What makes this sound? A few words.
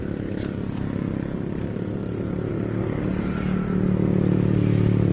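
motorcycle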